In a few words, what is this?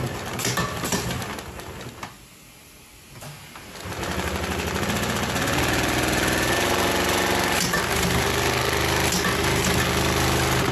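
sewing machine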